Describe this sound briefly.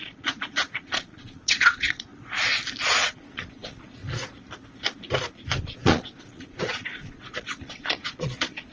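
Close-miked eating: crisp bites and crunchy chewing of raw bitter gourd and a crunchy fried topping over rice.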